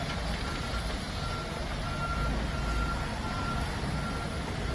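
A semi-truck's diesel engine runs with a steady low rumble as the rig moves slowly, while a reversing alarm beeps at a high, even pitch, about three beeps every two seconds.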